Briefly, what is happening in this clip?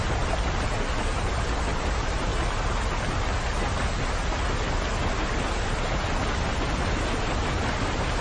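A loud, continuous, unchanging rushing noise of the rain-like steady kind played to calm colicky babies.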